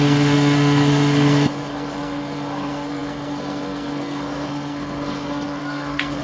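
Steady mechanical hum and whir that drops suddenly to a quieter, lower hum a little over a second in, with a single sharp click near the end.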